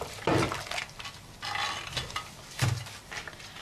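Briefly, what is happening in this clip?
Washing up by hand at a kitchen sink: crockery and plastic tubs clinking and knocking against the sink and draining rack, with several sharper knocks over a light splashing hiss.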